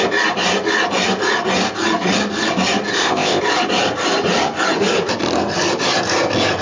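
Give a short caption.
A Japanese saw rasp filing a sapele tiller blank by hand, rounding it over with rasping strokes in a quick, steady rhythm.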